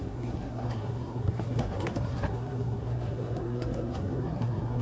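Steady low hum of a train standing at the platform, heard from inside the carriage, with scattered clicks and knocks of bags and footsteps as passengers move down the aisle.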